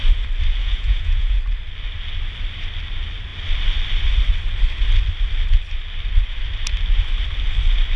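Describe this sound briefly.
Wind buffeting the microphone of a helmet-mounted camera on a fast downhill mountain bike descent, over the rumble and rattle of the bike on a dirt trail. There are a few sharp clicks.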